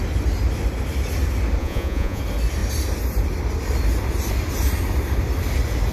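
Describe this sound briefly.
Freight train of tall auto rack cars rolling past, a steady, unbroken rumble of steel wheels on the rails.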